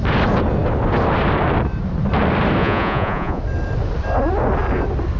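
Wind buffeting the microphone in heavy rumbling gusts that swell and drop away several times, with a few faint short beeps.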